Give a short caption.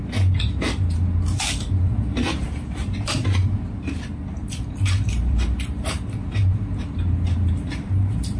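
Chewing with many sharp crunches, scattered irregularly, as raw vegetables and spicy chicken feet are bitten and eaten.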